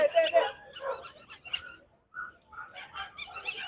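Dogs barking in a run of short bursts, with a brief lull about two seconds in and then a denser burst of barks.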